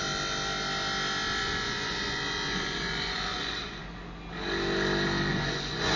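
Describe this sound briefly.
CNC bridge saw cutting a stone slab wet, its spindle and circular blade giving a steady high whine.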